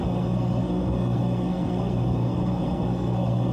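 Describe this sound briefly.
Whirlpool ice machine's refrigeration compressor running with a steady low hum.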